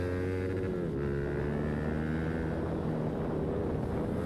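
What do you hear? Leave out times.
Yamaha MT-15's single-cylinder engine running loud through an aftermarket Akrapovic exhaust.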